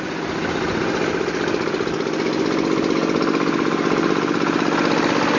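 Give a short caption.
Walking tractor (power tiller) pulling a trailer cart.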